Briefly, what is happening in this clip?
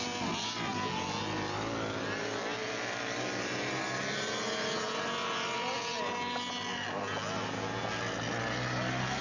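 Several racing karts' small engines running around a dirt oval, their pitch rising and falling as they accelerate, lift and pass.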